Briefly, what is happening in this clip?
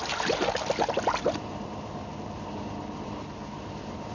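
Bubbling and gurgling of exhaled air streaming up from divers making a free ascent, over a steady hum.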